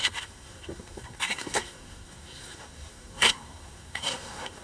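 Light clicks and small rattles of plastic and metal parts as a Husqvarna 281 chainsaw's chain brake handle and spring are worked by hand. The sharpest click comes about three seconds in, with a brief ring after it.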